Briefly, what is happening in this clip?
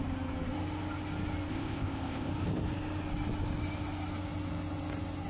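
Tracked excavator's diesel engine working under load while digging and loading soil, with a steady whine that shifts slightly in pitch as the arm moves.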